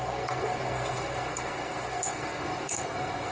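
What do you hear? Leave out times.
Scattered light clicks and taps of a spoon and fingers against a plate while soft pumpkin leaves are folded around a filling, about six in all.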